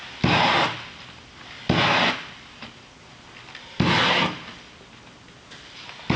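Propane shrink-wrap heat gun (Shrinkfast heat tool) fired in four short whooshes about half a second each, each starting sharply and fading, while heat is worked into pleats of the shrink film.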